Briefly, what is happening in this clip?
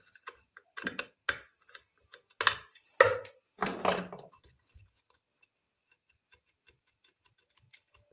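Scattered clicks, taps and knocks of an amplifier circuit board with aluminium heatsinks being handled.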